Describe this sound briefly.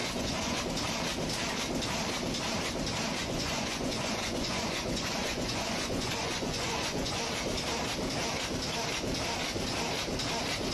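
Automatic flat bed die cutting machine (800 × 620 mm sheet size) running at high speed: a loud, steady, fast, even mechanical clatter.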